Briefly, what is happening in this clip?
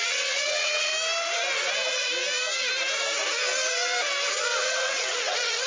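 Several radio-controlled model racing cars' small engines revving, many high-pitched notes overlapping and rising and falling continually as the cars accelerate and brake around the track.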